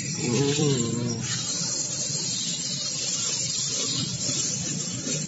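Thin plastic bag rustling and crinkling as it is handled, with a few sharp clicks, over a steady high insect tone. A brief low voiced hum about half a second in.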